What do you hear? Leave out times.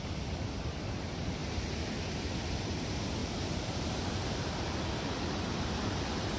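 Steady, even rushing noise with a strong low rumble, unbroken and without pauses.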